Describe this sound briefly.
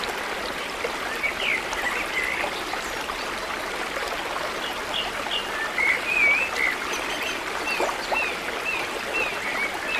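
Shallow woodland stream running steadily over rocks.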